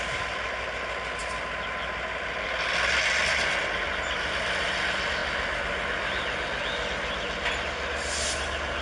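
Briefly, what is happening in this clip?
Diesel-electric freight locomotive R157 running slowly while hauling loaded flatcars during shunting: a steady engine drone with rolling wheel and rail noise.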